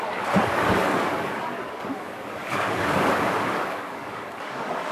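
Sea surf washing over rocks and up onto the sand: a steady rush of water that swells twice, about half a second in and again around two and a half seconds in.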